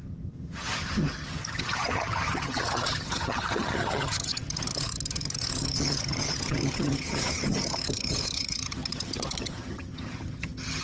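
Handling noise of a spinning rod and reel: scattered knocks and clicks, with a hiss in the middle stretch, over a low steady hum.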